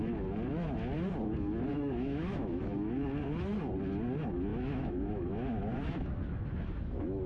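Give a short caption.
Enduro dirt bike engine revving up and down continually with the throttle at racing pace, with frequent short knocks over it.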